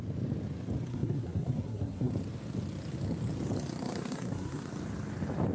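Motorcycle engine running at riding speed, with wind buffeting the microphone in a steady rumble.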